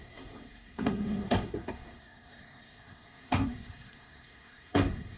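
Sharp kitchen clunks and knocks, five in all, a second or two apart, as cookware, its lid and cupboards are handled.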